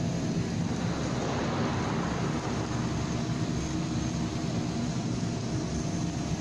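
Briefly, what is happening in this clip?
Polyethylene foam sheet extrusion line running.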